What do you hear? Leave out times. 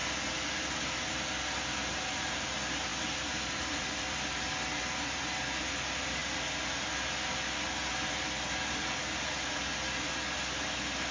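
Sawmill machinery running steadily, a continuous engine-like drone with faint steady tones.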